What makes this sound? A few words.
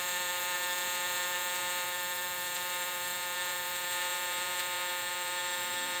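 welding arc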